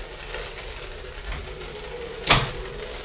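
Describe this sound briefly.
Onewheel electric board rolling slowly over a hard office floor, its hub motor giving a steady faint hum under scattered light ticks.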